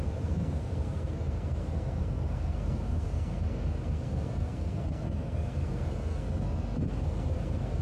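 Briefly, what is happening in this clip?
Steady low rumble and hum of a ro-ro passenger ferry's machinery and ventilation, heard on its open deck.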